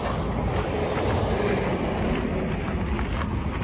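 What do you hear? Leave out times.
A vehicle passing close by.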